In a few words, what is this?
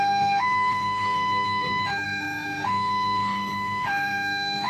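siren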